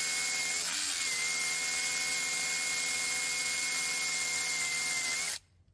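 DCK KRH20V-26 20V brushless SDS rotary hammer with a half-inch Bosch quad-tip bit, drilling into stone and running steadily with a high whine, which falters briefly about half a second in. It stops abruptly near the end.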